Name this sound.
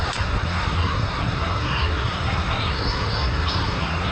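bird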